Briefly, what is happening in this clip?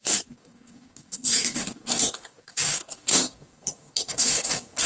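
Tarot cards being slid and laid down on a tabletop: a series of about a dozen short papery swishes and taps.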